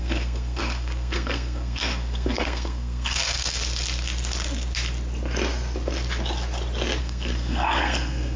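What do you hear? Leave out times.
A person biting and chewing crispy deep-fried pork.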